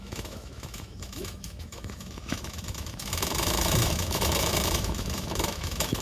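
Plastic shopping cart with a wire front being pushed along, its wheels and frame rattling; faint at first, the rattle grows louder and steady about three seconds in.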